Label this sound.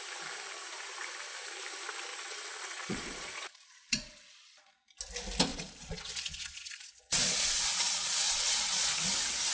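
boiling water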